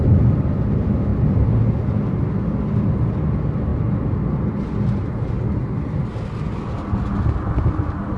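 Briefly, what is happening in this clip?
Steady low rumble of a car being driven, engine and tyre noise on the road heard from inside the cabin.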